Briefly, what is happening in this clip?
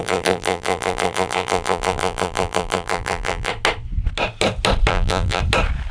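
Hammer driving nails into a timber post.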